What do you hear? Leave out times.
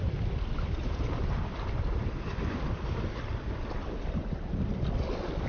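Wind buffeting the microphone, a steady low rumble and hiss, over the wash of sea waves.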